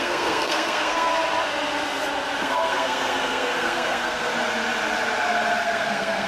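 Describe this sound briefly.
Onboard sound of a JR East E233-series electric train in a motor car.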